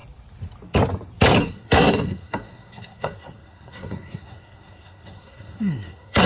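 Wooden brooder frame parts knocking together as they are pressed and fitted by hand: a handful of separate knocks, the loudest about one and a half seconds in and another near the end, with a short falling squeak just before that last one.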